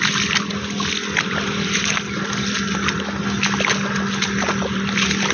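Footsteps wading through shallow muddy floodwater, sloshing and splashing with each stride, over a steady low hum.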